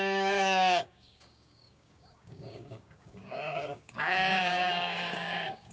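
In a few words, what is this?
goat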